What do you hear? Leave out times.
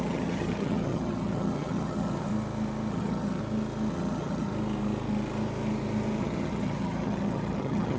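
Riding lawn mower's engine running steadily while mowing, holding one even engine note throughout.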